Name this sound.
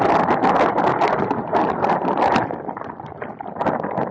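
wind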